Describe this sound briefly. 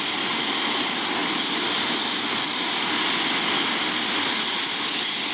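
Eurocopter EC135 air-ambulance helicopter's twin turbine engines running steadily on the ground, a high whine and hiss that holds level while it waits on the helipad before takeoff.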